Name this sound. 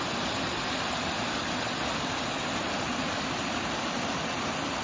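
stream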